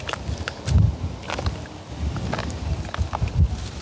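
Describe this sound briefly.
Footsteps crunching through dry rice stubble and straw, with irregular crackles of brittle stalks and a few low thuds.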